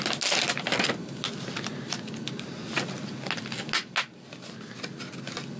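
Plastic packaging of a bag of soft-plastic Rage Tail Rage Craw crawfish baits crinkling as it is handled and opened, with scattered light clicks and two sharp snaps about three and a half seconds in.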